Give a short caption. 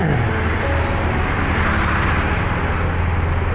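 Motorbike on the move: a steady low engine drone under wind and road noise.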